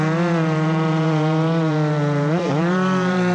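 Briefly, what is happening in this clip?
Two two-stroke chainsaws running together at high revs, at slightly different pitches. Each pitch dips briefly now and then and recovers, as when a chain is loaded in a cut and the throttle is eased and opened again.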